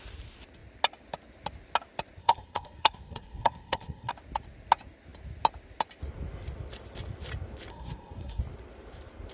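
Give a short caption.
Cleaver knocking on a wooden chopping block while cutting up fish.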